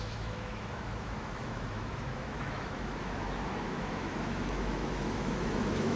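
Steady hum of road traffic. A vehicle passing swells in from about halfway through, is loudest near the end, then begins to fade.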